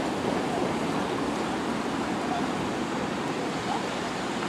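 Steady street noise of road traffic and a street-running tram on the Hankai line, easing off slightly.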